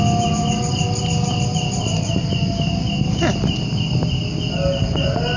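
Crickets chirping in a steady, even pulse, about four chirps a second, with a few faint clicks and short sounds in the second half.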